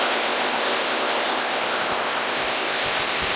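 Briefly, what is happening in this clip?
Fast river current rushing steadily over shallows and around a bridge pier, a continuous broad hiss.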